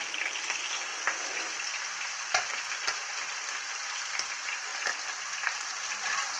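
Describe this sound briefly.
Pieces of wild goat heart sizzling in hot vegetable oil in a thick-walled cast-iron frying pan, a steady frying hiss.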